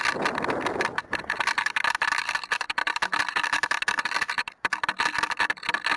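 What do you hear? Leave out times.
Model rocket's onboard camera audio.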